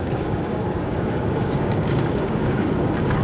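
Steady cabin rumble and hiss of an Airbus A330-200 rolling slowly on the ground with its engines at low power, with a few faint light rattles.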